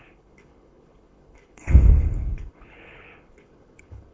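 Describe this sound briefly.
A small RC toy truck carrying an action camera, driven across a hard floor in short spurts. Three short bursts of its electric motor and gears.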